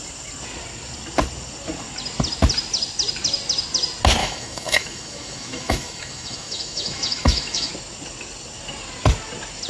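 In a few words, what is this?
chopping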